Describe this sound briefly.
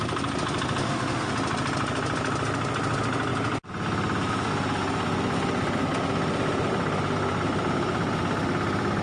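Small single-cylinder diesel engine running steadily, driving a grass-and-straw chopper.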